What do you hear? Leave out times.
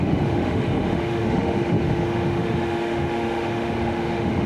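YD1600A hydraulic scrap metal baler running under load.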